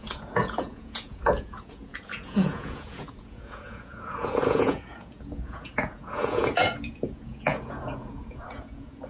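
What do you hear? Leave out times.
Close-up eating sounds: soup sipped and slurped in short bursts straight from a glass bowl, with chewing and a few sharp clicks of cutlery.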